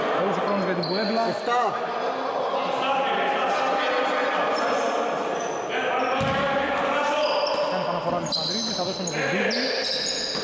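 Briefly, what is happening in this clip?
Basketball bouncing on a hardwood gym floor, echoing in a large sports hall.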